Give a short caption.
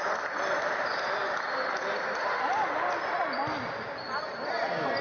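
Basketball game sound in a large gym: a basketball bounced on the hardwood court, with voices of players and onlookers echoing through the hall.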